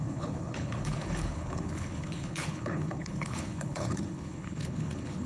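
Hot-pot broth bubbling in a large stainless steel pot, with a few light clicks of a metal ladle against the pot.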